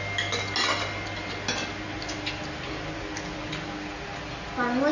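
Metal spoons clinking and scraping against ceramic bowls as people eat, a few sharp separate clinks over a steady low hum.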